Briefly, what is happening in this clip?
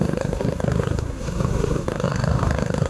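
Tabby mother cat purring softly and close up.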